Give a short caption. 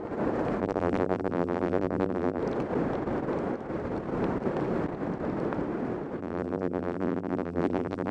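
Wind buffeting a moving camera's microphone during a fast run down a groomed ski trail, mixed with a continuous scraping hiss of snow under the rider, rising and falling with the turns.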